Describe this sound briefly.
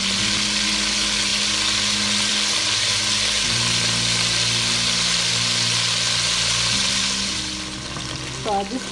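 Cubes of raw beef sizzling as they fry in hot vegetable oil in a stainless steel pot.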